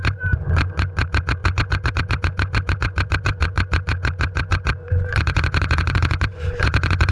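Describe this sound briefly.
Paintball marker firing in long, rapid strings of evenly spaced shots, heard close up through a camera mounted on the gun.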